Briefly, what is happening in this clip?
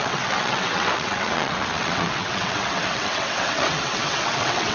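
Wood crusher running as it shreds wooden pallets, with chips pouring off its discharge conveyor: a steady, loud mechanical rushing noise with no distinct strokes.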